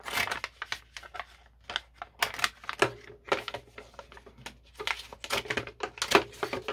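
Scissors snipping through a thick laminated plastic pouch in a rapid, irregular run of crisp cuts, with the plastic crinkling as it is handled.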